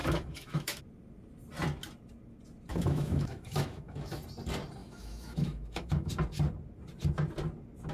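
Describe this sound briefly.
Scattered clicks, knocks and light rattles of flat-pack parts being handled and fitted together while a mini greenhouse is being assembled, coming irregularly, some louder than others.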